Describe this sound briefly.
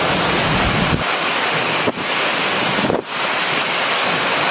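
Hurricane Ian's winds and driving rain.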